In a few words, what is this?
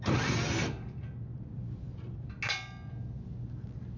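drill driver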